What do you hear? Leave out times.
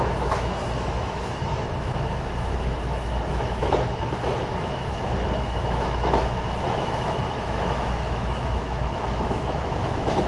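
Interior of a moving electric commuter train on CPTM Line 8: a steady low rumble of wheels on track with a thin, steady high whine over it, broken a few times by sharp clacks as the wheels cross rail joints.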